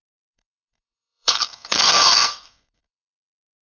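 A short click about one and a half seconds in, then a brief clinking clatter lasting under a second, with dead silence around them.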